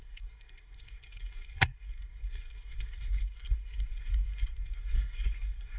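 Downhill mountain bike clattering and rattling over rough dirt and rocks, heard from a helmet camera with wind buffeting the microphone, and one sharp knock just under two seconds in.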